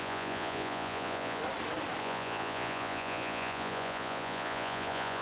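Heavy rain falling steadily on umbrellas and plastic raincoats in a crowd.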